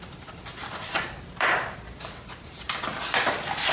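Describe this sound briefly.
Page of a hardcover picture book being handled and turned: a few light clicks as the fingers take hold of the paper.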